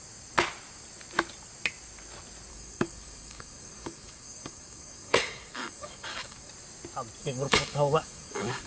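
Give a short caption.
Bolo knife chopping into young coconuts: a series of sharp, irregular strikes.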